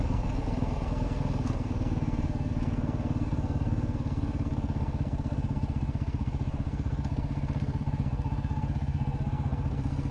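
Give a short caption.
Dirt bike engine running under the rider, loud and steady.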